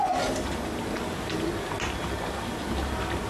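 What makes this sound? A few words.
spoon stirring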